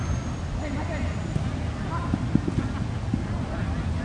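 Outdoor football-pitch ambience: faint shouts of players over a steady low background rumble, with one sharp thud about two and a half seconds in.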